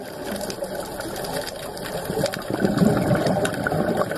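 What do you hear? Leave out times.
Muffled underwater noise picked up through a dive camera's housing, with a dense crackle of clicks throughout.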